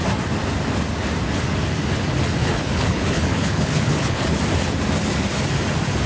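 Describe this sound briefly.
Freight train of loaded tank cars and boxcars rolling steadily past, steel wheels rumbling and clacking on the rails.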